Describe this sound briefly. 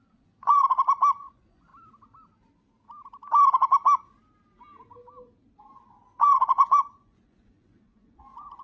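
Local zebra dove (perkutut) singing.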